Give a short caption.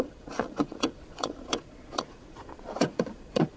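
Irregular series of sharp clicks and knocks with some rustling between them: handling noise at the car's body and fittings.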